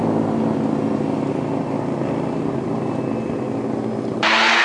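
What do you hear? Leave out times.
Mazda FD RX-7 drift car at full effort: the engine is revved hard, its pitch swinging up and down again and again, over tyre screech.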